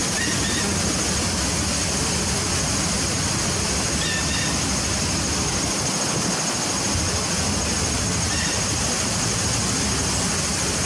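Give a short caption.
Steady buzzing of honeybees crowded at a nuc hive entrance.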